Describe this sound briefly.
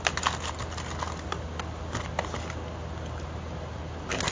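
Order packing by hand: packaging crinkling and tearing in short spells, with scattered small clicks and taps of items being handled, over a low steady hum.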